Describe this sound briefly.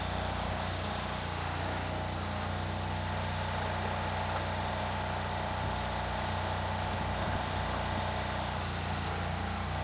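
Small engine of a walk-behind tractor idling steadily.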